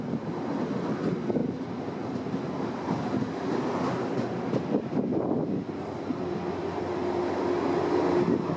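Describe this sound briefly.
Metro-North passenger train of Shoreliner coaches approaching and passing close by, its running noise growing loud as it nears and staying loud while the coaches go past.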